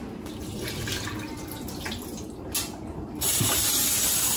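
Kitchen faucet turned on about three-quarters of the way in, tap water running hard into a stainless steel sink and a bowl of meat being rinsed. A click comes just before the water starts, and a ringing clink comes at the very end.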